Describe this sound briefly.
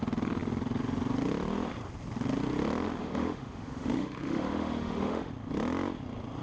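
KTM 450 EXC single-cylinder four-stroke enduro engine under way, its revs rising and falling again and again with the throttle and gear changes, with knocks and rattles from the bike over rough ground.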